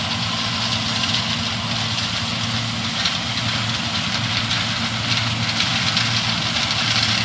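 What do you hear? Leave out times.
John Deere 6620 combine harvesting corn: its diesel engine runs with a steady hum under a hiss, both growing gradually louder as the machine comes closer.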